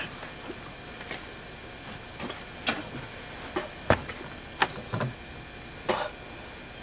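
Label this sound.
clicks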